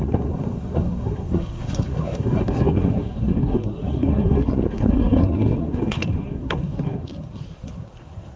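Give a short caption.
A metal baseball bat hitting pitched balls.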